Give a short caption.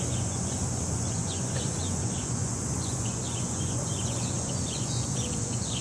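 City-park ambience: a steady high-pitched chorus of insects with many short bird chirps scattered over it, above a low, steady rumble of distant city traffic.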